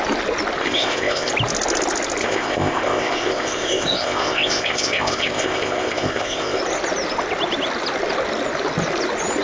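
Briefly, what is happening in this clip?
A stream babbling steadily while small songbirds chirp and trill now and then.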